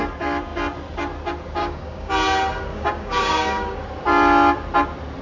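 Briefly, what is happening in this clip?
Semi-truck air horns blowing in a long series of short and longer blasts, several pitches sounding together like a chord.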